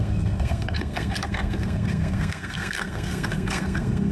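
Clear plastic blister packaging being handled, giving many small crackles and taps, over a steady low hum.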